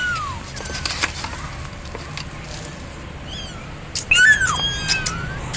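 Kittens meowing, high-pitched calls for their mother: one meow right at the start, a faint one partway through, and a louder, longer one about four seconds in. A few light clicks and taps fall between the calls.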